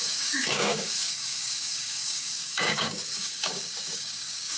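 Pork and shrimp sizzling in a frying pan with a steady high hiss while being stir-fried with long cooking chopsticks. Three short knocks or scrapes of the chopsticks against the pan come about a second in, around three seconds in, and shortly after.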